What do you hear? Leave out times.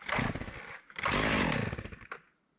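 Stihl MS660 Magnum two-stroke chainsaw pull-started.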